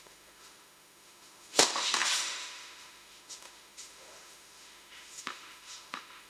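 Tennis ball impacts during a doubles point: a few sharp pops, with one much louder crack about one and a half seconds in that trails off over about a second.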